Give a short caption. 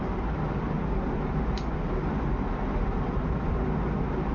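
Steady background noise, a low hum under an even rushing hiss.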